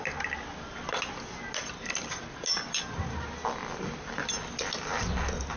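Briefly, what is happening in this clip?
A flat metal blade scraping and chipping dry multani mitti (Fuller's earth clay), with irregular sharp cracks and clinks as flakes snap off and drop onto the pile.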